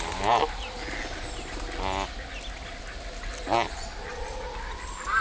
Brussels, Parc Pierre Paulus, Ducks Goose and Jar.
Brussels, Parc Pierre Paulus, Canards, oies et Jar.
17 May 2011, 09:56